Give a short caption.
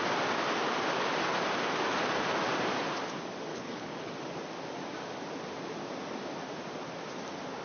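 Steady rushing of running water, like a mountain stream, with a few faint clicks over it.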